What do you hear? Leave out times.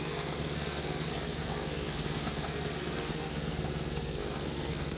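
Sparrowhawk gyroplane's engine and propeller running at a steady, even power, heard inside the cockpit as a constant drone.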